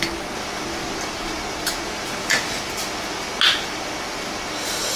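Eating sounds from a seafood boil: four sharp, short clicks and smacks spread over a few seconds, the loudest about three and a half seconds in.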